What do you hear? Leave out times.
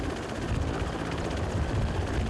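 Military helicopter running at close range, its main rotor beating fast and steadily over the engine noise.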